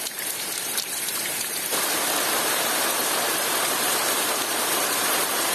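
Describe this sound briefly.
Heavy tropical rain pouring steadily onto fish ponds and broad banana leaves.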